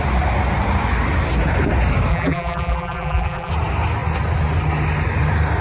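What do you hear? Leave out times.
Steady low vehicle rumble.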